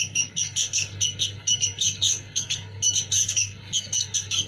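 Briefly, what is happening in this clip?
Fledgling sooty-headed bulbul (kutilang) chicks calling without pause.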